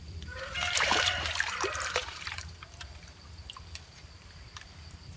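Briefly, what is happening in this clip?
Water splashing in a shallow creek as a hooked catfish thrashes at the surface and is pulled out on a line.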